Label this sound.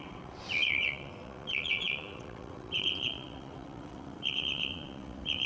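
songbird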